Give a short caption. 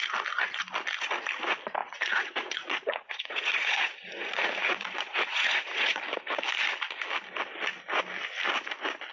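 Close-miked crunching and chewing of frozen layered ice cake: a dense, irregular run of crackling crunches.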